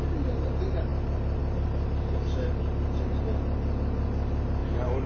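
Dennis Trident 2 double-decker bus's diesel engine idling steadily, heard from inside the bus as a deep, even hum.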